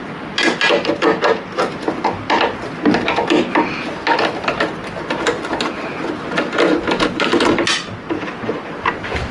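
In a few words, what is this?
hand tools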